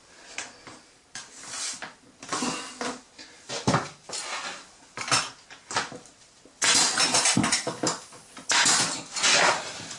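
A pneumatic 18-gauge brad nailer fires about three times into a cedar wainscoting board, each shot a sharp pop, the first about six and a half seconds in and two more a couple of seconds later. Light knocks and rustling come from handling the board and the tool in between.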